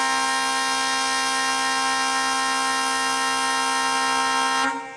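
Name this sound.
train horn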